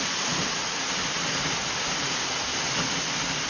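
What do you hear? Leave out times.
Man-made waterfall released into the gorge.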